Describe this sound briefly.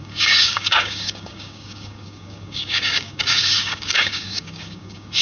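Pages of a thick book being turned by hand, one at a time.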